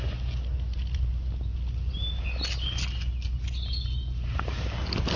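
Dead leaves and twigs rustling and crackling as a hand clears the forest floor around a mushroom, with a few short bird chirps in the middle.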